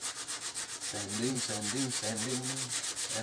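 Hand-sanding a small piece of thin wood on a flat sheet of sandpaper, in fast, even back-and-forth scratching strokes. A low hummed tune joins in about a second in.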